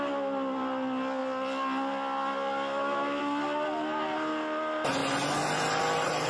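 Small ride-on vehicle's engine held at high, steady revs during a smoky burnout, its spinning tyres adding a hiss. About four and a half seconds in it cuts to a steady road and wind roar from a car driving along a highway.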